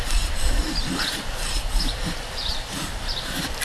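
Large Bowie knife blade shaving thin curls down a dry wooden stick in repeated short scraping strokes, roughly two a second, over a low rumble.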